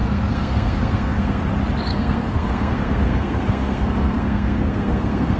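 A steady low rumble with a constant hum, typical of an engine running.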